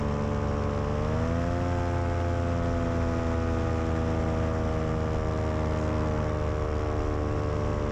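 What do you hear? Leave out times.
Vittorazi Moster 185 Plus single-cylinder two-stroke paramotor engine running steadily in flight.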